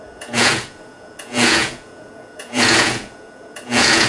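Vitamix A3500 blender with its 8-ounce bowl pulsing chopped vegetables for salsa: four short bursts of the motor and blades, about one a second.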